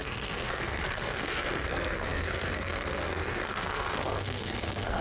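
Steady hissing background ambience with no distinct events.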